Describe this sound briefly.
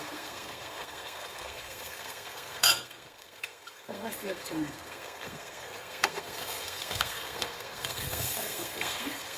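Onions, lentils and spices sizzling in oil in a steel pressure-cooker pot while a hand stirs them, with scattered clicks against the pot.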